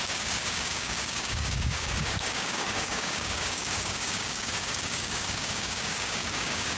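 Steady rain falling, an even hiss, with a brief low rumble about one and a half seconds in.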